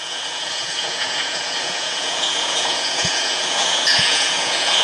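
A steady hiss of noise that swells slightly, with a few soft low thuds near the middle and end.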